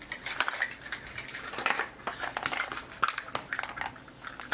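Crinkling of a plastic wrapper being peeled off a Mini Brands capsule ball, mixed with many sharp clicks of hard plastic being handled.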